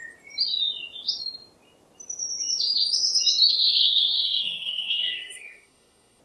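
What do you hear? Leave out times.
A small flock of Eurasian tree sparrows chirping and chattering: quick high chirps in bursts.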